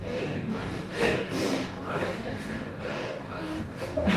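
A man breathing hard through a set of kettlebell swings, with sharp, puffing exhales, the strongest about a second in and just before the end.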